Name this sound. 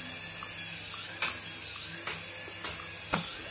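RC helicopter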